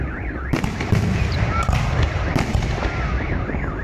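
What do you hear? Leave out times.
Fireworks display: a rapid, irregular string of bangs from bursting shells, coming in clusters, over a steady crackling haze.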